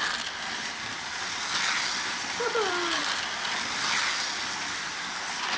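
Carrera GO!!! 1:43 slot cars racing round the plastic track: the small electric motors whine over a steady rushing hiss from the cars on the track, swelling as a car passes close about two seconds in and again about four seconds in.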